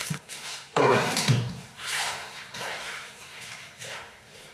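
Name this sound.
pouring water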